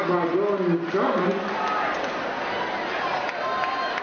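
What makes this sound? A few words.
crowd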